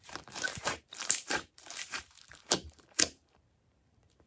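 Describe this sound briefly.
Crunchy slime with small beads mixed in, squeezed and pressed by hand: runs of crackling pops and squishes.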